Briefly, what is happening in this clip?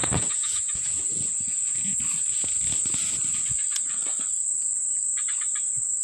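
Steady high-pitched drone of insects such as crickets or cicadas.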